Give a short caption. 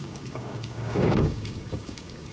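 Steady medium-to-heavy rain.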